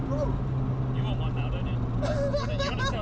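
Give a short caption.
Tuned VW Golf Mk4 1.9 TDI diesel engine accelerating hard through the gears. Its note climbs in each gear and drops back at every shift.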